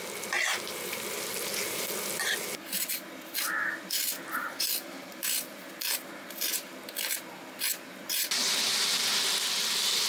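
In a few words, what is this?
frying pan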